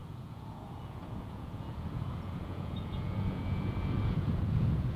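Wind rushing over the rider's microphone with the Honda ADV150 scooter's single-cylinder engine and road noise while riding, a low rumble that grows steadily louder over the few seconds.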